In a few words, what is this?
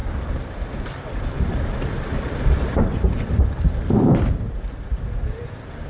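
wind noise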